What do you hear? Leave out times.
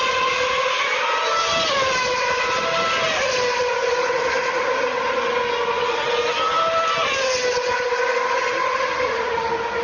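2013 Formula One cars' 2.4-litre V8 engines at high revs, several at once, their pitch climbing and dropping again and again with gear changes as they brake and accelerate around the circuit.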